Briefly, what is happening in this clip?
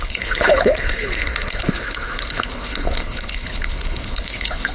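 Underwater sound picked up by a submerged GoPro: water moving and bubbling, with scattered crackling clicks throughout.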